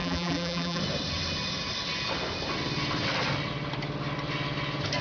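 Automatic feed packing machine running while it fills a bag with feed: a steady mechanical drone. A lower motor hum joins about two seconds in, and a short rush of noise comes near four seconds.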